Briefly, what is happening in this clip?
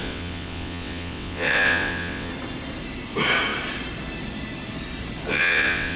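A man breathing hard in short, sharp breaths while pressing dumbbells overhead.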